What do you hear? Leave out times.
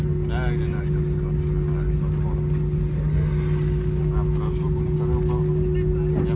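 Steady cabin rumble inside an Airbus A320 rolling out along the runway just after touchdown, with a constant low hum and a steady higher tone running through it. Faint passenger voices over it.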